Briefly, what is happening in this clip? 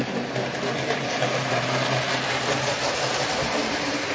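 Lionel 238E Pennsylvania Railroad Torpedo toy locomotive from 1937 running with its freight cars on three-rail O-gauge track: the steady whir of its electric motor and the rumble of wheels on the rails.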